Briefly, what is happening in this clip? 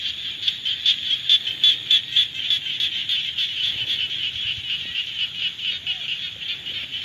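A dense chorus of frogs calling together, a steady high-pitched pulsing trill with no breaks.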